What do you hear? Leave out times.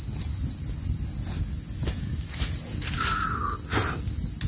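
Night insects chorusing.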